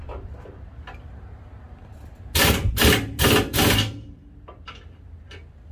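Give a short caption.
Air impact wrench running in short bursts, driving bolts on the truck's front bumper brackets.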